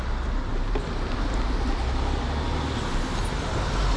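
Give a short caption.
Road traffic with cars going by, heard from a moving bicycle over a steady low rumble.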